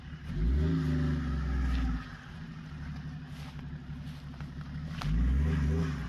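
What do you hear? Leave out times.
Off-road vehicle's engine revving hard in surges while driving through deep mud.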